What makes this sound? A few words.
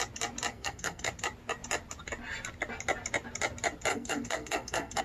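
spray bottle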